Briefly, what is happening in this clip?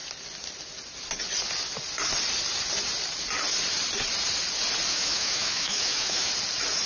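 Corn kernels sizzling loudly in hot oil in a wok as they are stir-fried with green chillies and onion.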